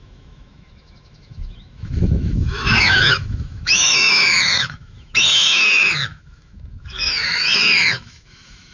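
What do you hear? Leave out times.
A warthog screaming in distress as a lion bites it.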